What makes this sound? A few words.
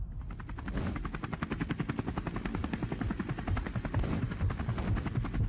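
helicopter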